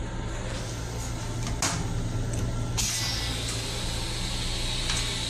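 M7 rail car toilet starting its flush cycle: a sharp click about one and a half seconds in, then a steady hiss from about two and a half seconds in, over the low steady hum of the rail car.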